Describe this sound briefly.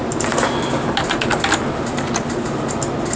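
Computer keyboard typing.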